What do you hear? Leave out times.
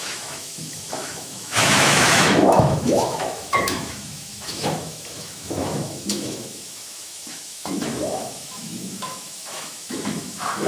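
Angle grinder cutting into the sheet steel of an old refrigerator panel.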